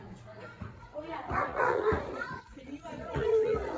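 Children calling out as they play, with a dog barking.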